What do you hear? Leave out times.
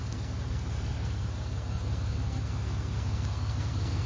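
Chevrolet Silverado pickup's engine running as the truck creeps forward at low speed: a steady, low exhaust note that grows louder as the truck draws near.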